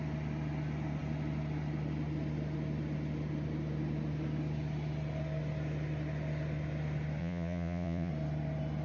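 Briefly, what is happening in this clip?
Steady mechanical drone of aircraft ground machinery beside a parked C-130J transport plane: a constant low hum with a fainter, higher steady tone above it, unchanging throughout.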